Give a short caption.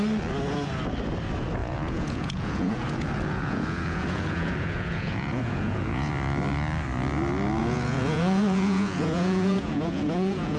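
Motocross bike engine being ridden hard, its pitch climbing and dropping again and again as the throttle is opened and closed and the gears change. Wind rush on the bike-mounted camera runs underneath.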